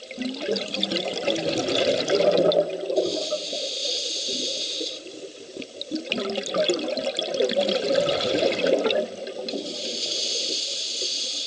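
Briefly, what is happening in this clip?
Open-circuit scuba regulator breathing cycle.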